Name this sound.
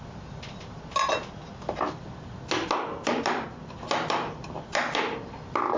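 hand tools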